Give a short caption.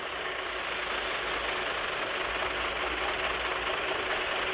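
Heavy diesel engines of a small crawler bulldozer and a Hyundai dump truck running steadily with a deep rumble while the dozer tows the stuck truck on a cable. A single sharp click comes late on.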